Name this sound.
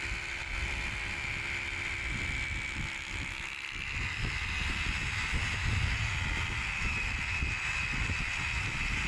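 power drill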